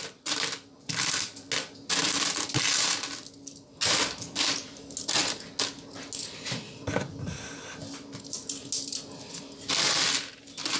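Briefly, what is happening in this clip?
Small copper euro-cent coins clinking and jingling against each other and an orange plastic bowl as hands scoop and sift through a heap of them: an irregular run of metallic clatters, with a few louder bursts where handfuls are dropped back.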